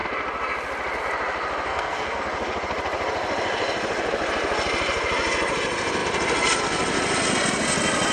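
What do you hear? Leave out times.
Boeing Chinook HC6A tandem-rotor helicopter flying in low and closing.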